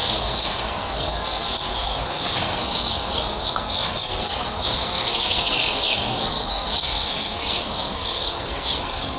River Frome, Dorchester, UK - Sounds of the riverside on a Sunday morning
Sat on a bench at 5.45 on a Sunday morning. A dog walker passes and says something. Other sounds are wildlife and the A35 in the distance.
18 June 2017, 05:45